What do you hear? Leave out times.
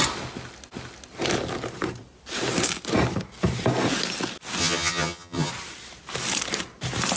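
Hands squeezing, pressing and stretching slime, giving quick irregular sticky clicks, pops and crinkling.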